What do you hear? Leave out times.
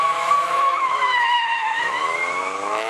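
A car's tyres squealing and skidding in a long, wavering screech that rises and falls in pitch as it spins through tight turns, throwing tyre smoke, with the engine revving underneath.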